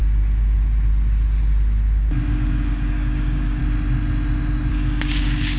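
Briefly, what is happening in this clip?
Steady low rumble heard inside a GWR Class 800 train coach.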